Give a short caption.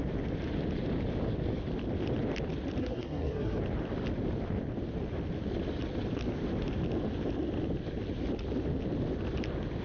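Heavy wind buffeting a GoPro Hero 3's microphone while skiing fast, a steady low rush, with skis scraping and chattering over packed snow.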